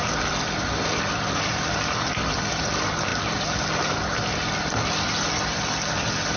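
Chicken, cabbage and sauce mixture cooking in a non-stick pan, a steady sizzling and bubbling of its liquid as it reduces. There are a few light taps of the spatula as it is stirred.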